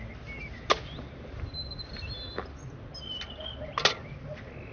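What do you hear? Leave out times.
Songbirds chirping and singing, with short calls on and off throughout. Three sharp clicks cut through.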